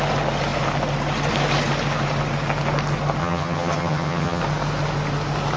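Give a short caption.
Engine of a 4x4 pickup truck running at a steady low idle while it backs a boat trailer down a launch ramp.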